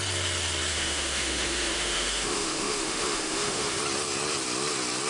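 Petrol-engined rail profile grinder running, its abrasive wheel grinding the welded joint on a steel rail flush with a steady rasping hiss over a wavering engine hum.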